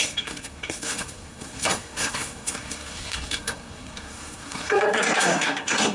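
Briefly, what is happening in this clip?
Irregular metal clanks, clicks and rattles as a Ransomes MG6 crawler's engine controls are set and a starting handle is fitted into the front of the engine.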